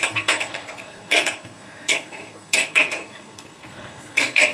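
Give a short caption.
A metal utensil clinking and scraping against a glass jar while scooping out sauerkraut, in a run of quick sharp clinks.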